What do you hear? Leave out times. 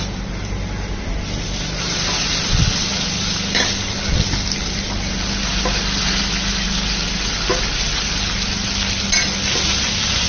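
Masala-stuffed brinjals sizzling as they fry in hot oil in a kadai.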